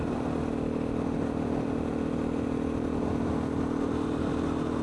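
KTM supermoto engine running at a steady cruising speed on the road, its pitch holding even, over a continuous rush of wind noise.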